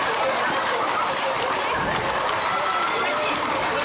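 A crowd running down a street: many overlapping voices calling and talking over the footsteps of the runners.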